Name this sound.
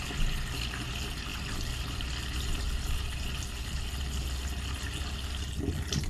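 water tap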